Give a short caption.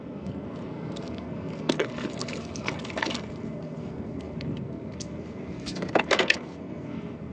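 Water lapping and sloshing against a fishing kayak's hull, broken several times by short splashes and knocks as fishing gear is handled at the side of the boat.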